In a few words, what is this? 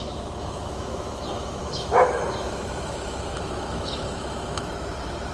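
dog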